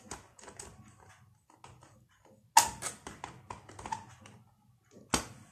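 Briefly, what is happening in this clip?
Scattered small clicks and taps of hands working a wire into the brass switch terminals of a white plastic switch-and-socket board.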